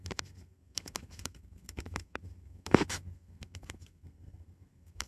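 Irregular light clicks, taps and scratches, with one louder knock about three seconds in.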